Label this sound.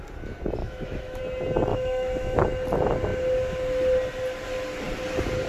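train inverter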